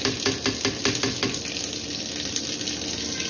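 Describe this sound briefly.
Kitchen tap running, water splashing through a plastic colander of fresh coriander into a steel sink.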